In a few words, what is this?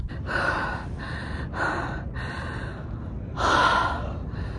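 breathing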